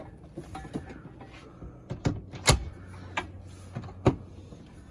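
Wooden camper-van tabletop being hung onto its wall rail and set into place: a handful of sharp knocks and clicks, the loudest just past the middle.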